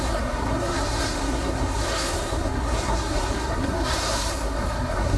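Wind buffeting the microphone and water rushing past a racing sailboat in choppy sea, the hiss swelling and fading about once a second over a steady low rumble.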